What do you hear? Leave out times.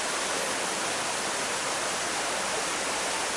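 Steady, even rush of a stream's running water.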